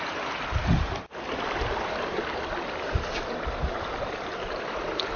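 Shallow river water flowing steadily over rocks, an even rushing, with a brief dropout about a second in. A few soft low thumps, from handling of the rod and reel, sit under it.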